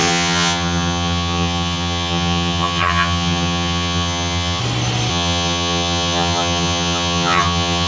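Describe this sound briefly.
Table saw starting up and running with a steady hum.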